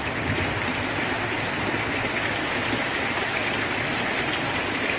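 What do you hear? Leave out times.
Heavy rain pouring onto shallow floodwater: a steady, even hiss of rain hitting water.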